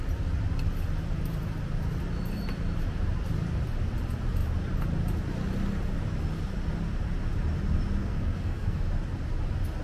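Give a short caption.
Busy street traffic: a steady low rumble of passing cars and engines, with engine hums that rise and fade as vehicles go by.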